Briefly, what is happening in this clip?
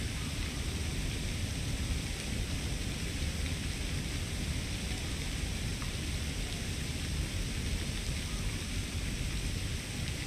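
Steady outdoor ambience: an even hiss over a low rumble, with faint steady high-pitched tones running through it.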